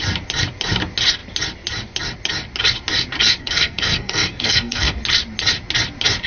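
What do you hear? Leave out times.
Striker scraping shavings off a Coleman magnesium fire-starter strip.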